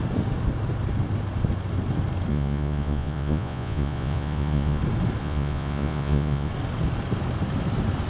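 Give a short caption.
Wind buffeting the phone's microphone on a moving motorcycle, with the motorcycle's engine running steadily underneath.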